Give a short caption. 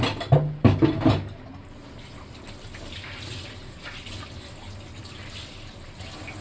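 Vegetable stew simmering in a pan, a steady soft bubbling hiss.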